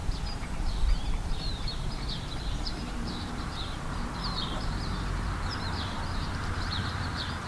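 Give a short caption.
Small songbirds chirping without a break, many short high calls overlapping, over a low rumble.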